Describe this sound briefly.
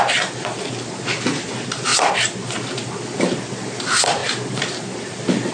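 Kitchen knife chopping large seeded zucchini into chunks. Each stroke ends in a sharp knock.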